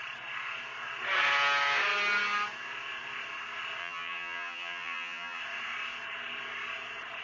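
Electric arm-type swing-door openers, one motor in each upper corner, running as they swing a pair of wooden carriage garage doors closed: a steady motor hum with a whining gear tone. It grows louder for about a second, some one and a half seconds in.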